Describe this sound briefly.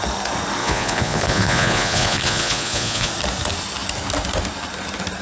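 Model diesel locomotive running along the layout track.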